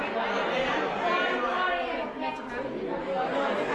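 Several people talking at once: overlapping conversation and chatter in a large room.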